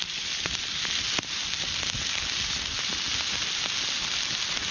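Marinated beef sizzling in a Muurikka griddle pan over a campfire: a steady frying hiss with scattered pops.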